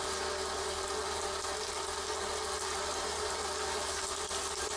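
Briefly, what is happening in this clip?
Potato chunks deep-frying in hot oil in a frying pan: steady sizzling and bubbling with many small crackles, over a steady low hum.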